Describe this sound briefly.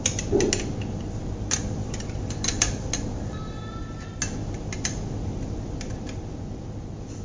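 Metal spoon clinking and scraping faintly against a glass, heard as scattered small clicks and taps.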